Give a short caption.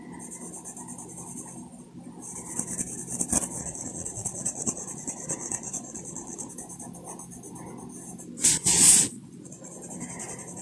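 Graphite pencil scratching on paper as an area is shaded in, quiet, in runs of short strokes with brief pauses.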